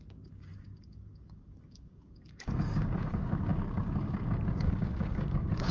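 Boat motor running steadily at trolling speed. It is a low, faint hum at first, then about two and a half seconds in it suddenly gets much louder and noisier.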